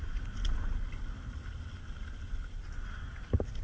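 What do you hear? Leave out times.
Kayak paddling on calm water: a steady low rumble with the wash and splash of the paddle blade strokes.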